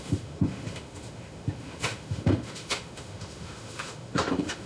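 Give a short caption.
Cardstock being handled: light rustling with soft taps and clicks as a paper liner is fitted into the bottom of a paper treat box.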